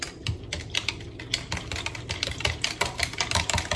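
A whisk clicking against the sides of a measuring jug as milk and instant pudding mix are whisked into a custard: quick, even clicks, sparse at first, then about five a second from about one and a half seconds in.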